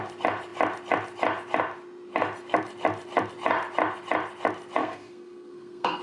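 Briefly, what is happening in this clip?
Chef's knife chopping pressed tofu on a wooden cutting board.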